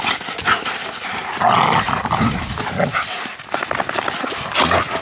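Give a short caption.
A Doberman and a wolf play-fighting, with rough dog play-growls and scuffling on dirt.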